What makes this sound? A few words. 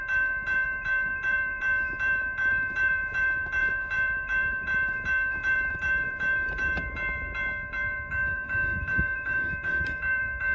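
crossing bell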